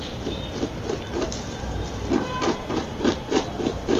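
Fingernail scratching and picking at a DTF transfer print on a T-shirt, its glue weakened with retarder so that the print peels off bit by bit: a faint, irregular run of short scratches, about three a second.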